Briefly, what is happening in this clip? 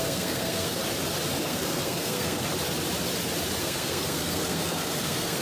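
Loud, steady rushing noise with no rhythm, with a few faint short tones showing through it now and then.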